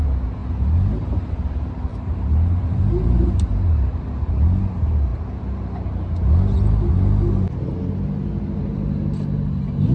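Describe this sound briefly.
Car engines idling with a low rumble.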